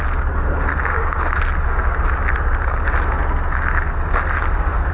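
Canadian Pacific coal train's freight cars rolling past: a steady heavy rumble with frequent short clicks and squeaks from the wheels on the rails.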